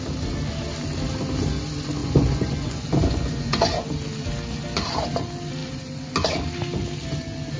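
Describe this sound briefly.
Sliced torch ginger, chilies, shallots and tomato sizzling in hot oil in a wok while a spatula stirs and scrapes them. A steady hiss runs throughout, broken by frequent sharp clicks and scrapes of the spatula against the pan.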